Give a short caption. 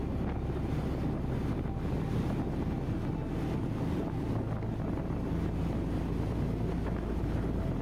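Wind buffeting the microphone at a steady riding speed, over the running of a Bajaj Pulsar 220's single-cylinder engine.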